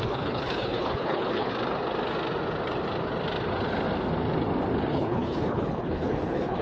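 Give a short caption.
Jet engines of a British Airways Boeing 777 airliner running as it taxis: a loud, steady rumble.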